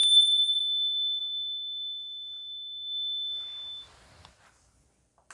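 A single-bar energy chime, a metal tone bar mounted on a wooden resonator block, struck once with a mallet and ringing one clear high tone that fades for about four seconds before it stops. A few faint clicks follow near the end.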